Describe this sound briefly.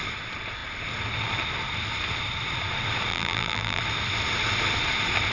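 Steady wind rushing over a helmet camera's microphone during a parachute descent under an open canopy.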